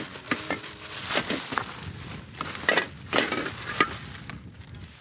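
Clear plastic rubbish bag rustling and crinkling as it is handled, with irregular knocks and clatters of plastic litter being picked up and dropped into it.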